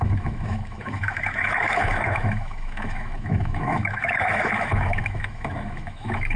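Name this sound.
boat hull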